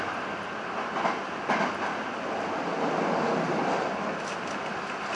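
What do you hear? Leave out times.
Sanyo Electric Railway limited express train running at speed, heard from inside the car: a steady rolling rumble with the wheels clattering over rail joints and station points in scattered bunches of sharp clicks.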